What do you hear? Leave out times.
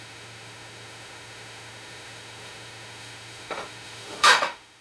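Chicken pieces sautéing in an aluminium pot with a steady sizzle, while a wooden spatula stirs them, scraping and knocking against the pot now and then.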